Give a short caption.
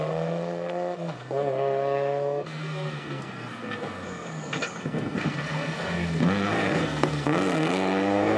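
Subaru Impreza rally car's turbocharged flat-four engine driven hard on a stage, its pitch climbing and dropping over and over as the driver accelerates, shifts and lifts for corners, over several passes.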